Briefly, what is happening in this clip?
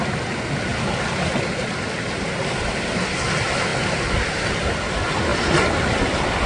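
Sea waves surging in and washing against shoreline rocks.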